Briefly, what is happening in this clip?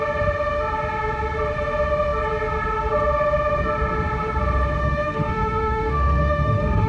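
Two-tone emergency-vehicle siren of the German kind.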